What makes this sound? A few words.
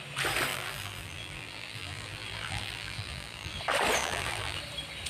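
fish splash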